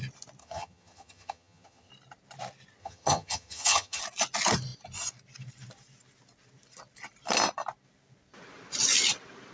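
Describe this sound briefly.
Dry scraping and rubbing of rusty metal and crumbling rust as crusted rust and rotten handle wrapping are picked off an old rusted file knife and the rust dust is swept across the board. It starts as sparse scratches and clicks.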